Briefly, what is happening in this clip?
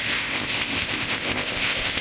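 Electric stick (electrode) arc welding: the arc makes a steady, dense crackle of fine rapid ticks as the rod burns.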